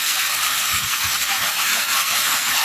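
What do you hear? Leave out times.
Heavy rain falling steadily: a dense, even hiss of rain on foliage, road and roof.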